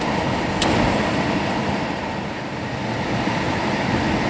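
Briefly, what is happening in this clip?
Steady hum and hiss of a car's interior, vehicle and air-conditioning noise heard inside the cabin.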